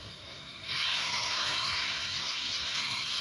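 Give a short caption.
Chickpea-flour pancake batter sizzling in a hot oiled pan cavity.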